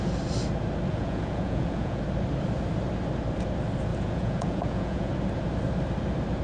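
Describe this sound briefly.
VW Fox engine idling steadily, heard from inside the cabin.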